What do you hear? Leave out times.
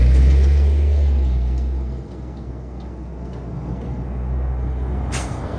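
Road traffic passing close by.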